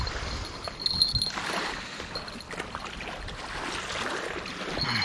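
Strong wind buffeting the microphone in a steady low rumble, with river water moving along the bank.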